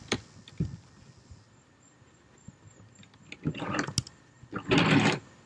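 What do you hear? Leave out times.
Trowel scraping and knocking against a concrete stepping stone while spreading tile mortar.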